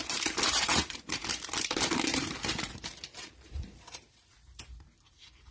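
Plastic wrapper of a trading-card cello pack being torn open and crinkled by hand. The crinkling dies away after about three seconds as the cards are pulled out, leaving a few faint ticks of cards being handled.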